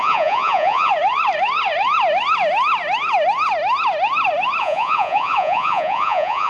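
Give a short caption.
Ambulance siren.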